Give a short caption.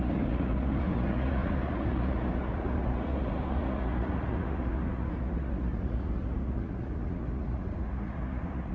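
Twin-engine Boeing 777-200ER jet, Rolls-Royce Trent 892 engines, climbing out overhead: a loud, steady jet engine rush with a slowly sweeping, phasing quality.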